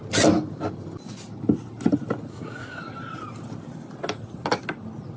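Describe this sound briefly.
Short bursts of an Ozito cordless drill driving screws into pine, mixed with sharp knocks and clacks of the wooden pieces being shifted and set down on a wooden slab.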